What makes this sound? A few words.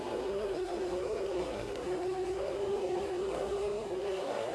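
engine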